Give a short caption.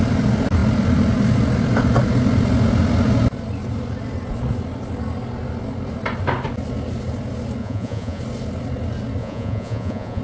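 Crumbled sausage meat sizzling as it fries in a stainless steel pan, with a few sharp clicks of a utensil against the pan.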